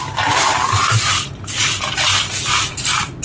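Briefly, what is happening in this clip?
Metal spoon stirring and tossing a dry, crunchy fried poha namkeen mix in a stainless steel plate: repeated rustling scrapes of flakes and nuts.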